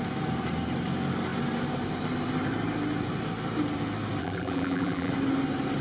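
Off-road vehicle's engine running as it drives slowly along a wet dirt track, heard from inside the cab, with steady road and body noise.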